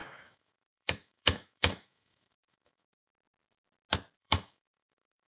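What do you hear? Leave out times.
Hammer tapping the back of a socket to drive a new shaft oil seal into its bore in the hydraulic pump body.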